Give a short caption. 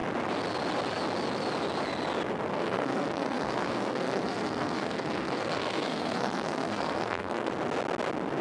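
Wind rushing over a sunglasses camera's microphone, with bicycle tyres rolling on asphalt, as a mountain bike descends a paved road at speed: a steady noise.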